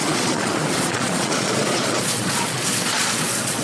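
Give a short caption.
Hotteok cooking on a street-stall griddle.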